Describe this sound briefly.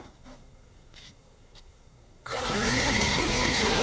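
Freewing F-5 RC jet's electric ducted fans heard from the onboard camera, whining at taxi throttle with the pitch wavering up and down.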